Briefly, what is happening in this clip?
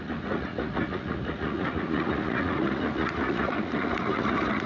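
Small narrow-gauge steam locomotive running slowly past with its carriages, steam hissing from around the cylinders and wheels clicking over the rail joints.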